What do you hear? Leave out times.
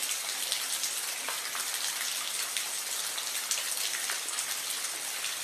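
Steady rain falling: an even hiss with scattered sharper ticks of single drops striking a surface.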